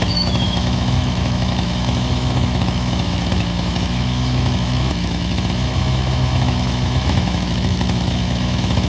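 An engine idling steadily, its pitch wavering slightly about halfway through.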